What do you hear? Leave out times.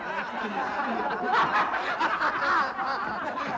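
A roomful of men laughing together, many overlapping laughs and chuckles without a break.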